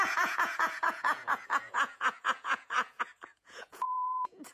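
A person laughing hard in quick, evenly repeated bursts, about four a second, fading a little toward the end. About four seconds in comes one short, steady beep tone, a censor bleep over a word, followed by more voice.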